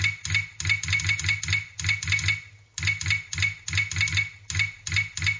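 A rapid series of loud knocks, about four or five a second, each with a deep thump and a brief high ring, breaking off briefly about two and a half seconds in.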